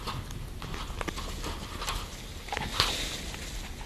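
Vervet monkeys feeding at a plastic bowl among food scraps: scattered small knocks and rustles, with a brief louder rustle about three seconds in.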